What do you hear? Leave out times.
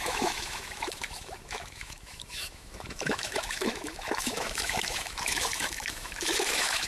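A hooked perch splashing and thrashing at the water's surface as it is reeled in to the bank on a baitcasting reel.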